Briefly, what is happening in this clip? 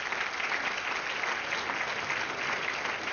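The last held note of a small live ensemble fades out.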